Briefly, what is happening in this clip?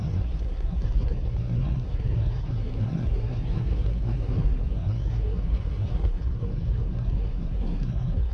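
Steady drone of a car cabin at highway speed on a wet road: engine hum and tyre noise, strongest low down, with no change through the stretch.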